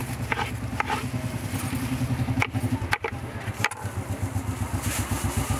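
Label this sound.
motorcycle engine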